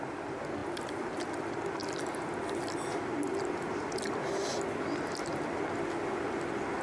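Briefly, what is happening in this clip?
Eating rice by hand from a steel plate: fingers mixing and scooping food against the metal, with chewing and lip smacks, as many small irregular clicks and wet ticks over a steady background hum.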